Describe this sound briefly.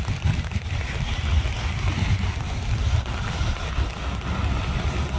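Heavy rainforest rain falling steadily: a dense, even hiss of drops with a deep rumble underneath.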